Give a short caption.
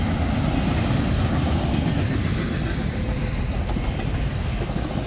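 Freight train rolling past, its steel wheels clattering over the rail joints.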